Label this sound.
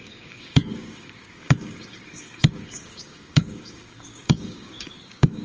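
tamping bar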